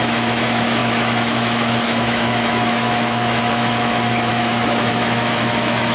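Steady hum and hiss of the aquarium's pumps and filtration running, a few constant tones over an even rush, with no change.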